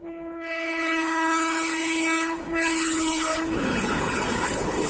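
A loud air horn blasting at one steady pitch for about three and a half seconds, with a brief break near the middle, followed by a loud rushing noise.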